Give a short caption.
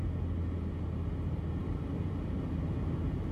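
Steady engine and road noise inside a moving car's cabin, dominated by a low hum.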